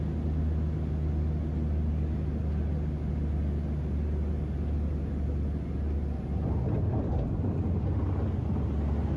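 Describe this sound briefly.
A de Havilland Canada DHC-6 Twin Otter's two PT6A turboprop engines and propellers heard from inside the cabin, a steady low drone as the aircraft lands and rolls out along the runway.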